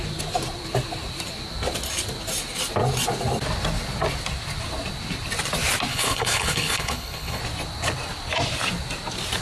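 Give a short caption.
Split bamboo strips rubbing, scraping and knocking against each other and the wooden floor as they are fitted together and tied into a frame. The handling noises come irregularly.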